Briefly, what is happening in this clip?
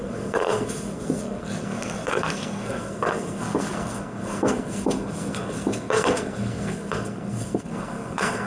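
Hand kneading fresh chhana curd on a plastic tray.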